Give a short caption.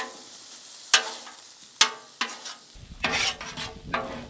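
Pork sausage, bell peppers and onion sizzling on a hot Weber Slate griddle.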